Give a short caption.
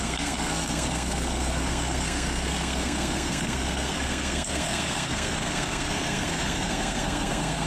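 An ambulance van's engine idling steadily, with a low rumble under a constant hiss of outdoor noise.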